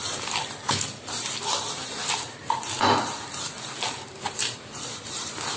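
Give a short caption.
A hand squishing and mixing thick rava and wheat-flour batter in a bowl: faint, irregular wet squelching.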